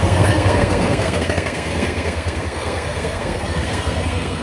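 Ontario Northland diesel-hauled passenger train passing at speed. The locomotive's engine rumble is loudest in the first second, then gives way to the steady rush and rail noise of the coaches rolling by.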